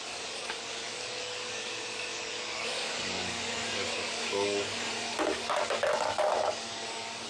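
Steady fan-like whirring, with a burst of loud, irregular clattering knocks about five and a half seconds in as parts and packaging are handled.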